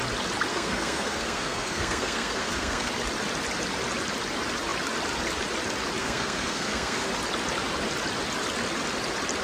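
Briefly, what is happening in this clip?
Steady rushing of a flowing river.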